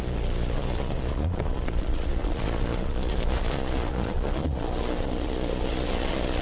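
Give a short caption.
Cyclone-force wind buffeting the microphone as a steady low rumble.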